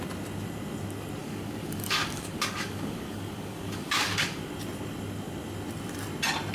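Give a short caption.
Filleting knife knocking and scraping against a plastic cutting board and fish bones while an azukihata is cut off the bone.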